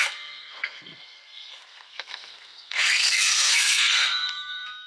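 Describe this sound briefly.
DeWalt DCS578 60V FlexVolt cordless circular saw triggered in seven short bursts while cutting through thin dry branches. Each time the motor's whine rises as the blade spins up and drops quickly as the electric brake stops it. Between the cuts there are faint clicks and rustling of twigs.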